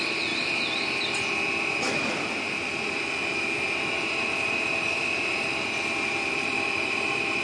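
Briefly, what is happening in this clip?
Stretch film rewinding machine running: a steady mechanical hum with a high whine.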